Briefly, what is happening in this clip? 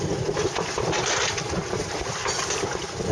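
Wind buffeting the microphone over choppy open water, with a steady wash of water noise and a few sharp slaps and knocks.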